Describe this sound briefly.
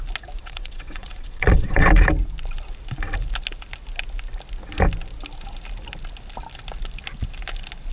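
Underwater water noise picked up through a speargun-mounted action camera's housing: irregular swishing and gurgling as the spearfisher moves through the water.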